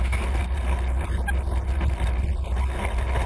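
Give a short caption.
Steady wind rumble on the microphone of a camera moving along a road, with passing road traffic heard underneath.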